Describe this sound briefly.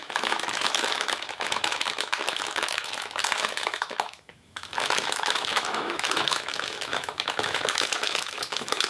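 Clear plastic wrapper around a pack of crepe paper crinkling as it is squeezed, turned and pulled open by hand.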